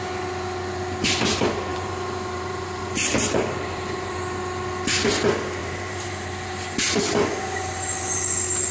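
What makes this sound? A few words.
extruder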